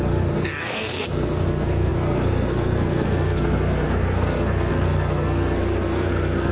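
Steady, loud drone of drilling-rig machinery at the shale shaker, with drilling mud pouring over the vibrating screens. A short rising squeal cuts in about half a second in.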